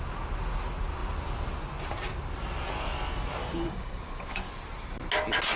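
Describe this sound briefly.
Metal tools and parts clinking and knocking on a steel workbench: a few separate clicks.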